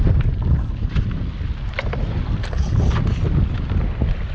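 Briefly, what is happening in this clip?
Wind buffeting the microphone on a small open boat at sea, a steady low rumble over the sound of the sea.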